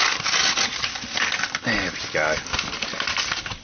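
Yellow paper bubble mailer being torn and peeled open by hand: a run of crinkling, crackling rustles of paper and bubble wrap, with a brief murmur of voice partway through.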